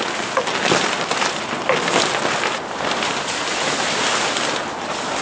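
A rain-wet nylon tent rain fly rustling and crinkling as it is pulled off the tent, with several sharp crackles of the fabric.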